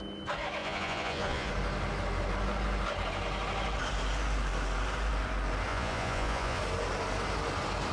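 Twin Mercury 4.3-litre TDI V8 diesel inboard engines starting on the key: a brief high beep, then the engines crank and fire about half a second in and settle into a steady, rumbling idle.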